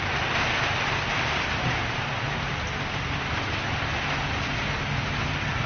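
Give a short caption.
Steady rain, an even hiss with a low hum underneath.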